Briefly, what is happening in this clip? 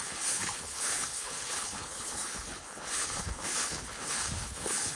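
Footsteps swishing through tall grass at a steady walk, with wind rumbling on the microphone; faint overall.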